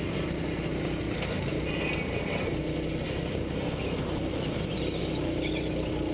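A go-kart's small engine running steadily at speed, heard up close from the kart itself.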